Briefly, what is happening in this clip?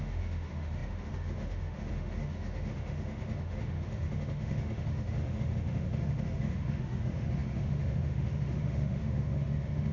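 Ford 427 Windsor small-block V8 with FAST EZ EFI running on an engine dyno, heard through the test cell's tall exhaust stacks.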